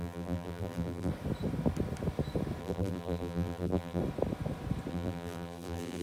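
Whirlpool PACW9COL portable air conditioner running, its fan humming while the air stream buffets the microphone in uneven low rumbles. Three short high beeps come a little under a second apart, starting about one and a half seconds in, as the unit acknowledges button presses on its remote control.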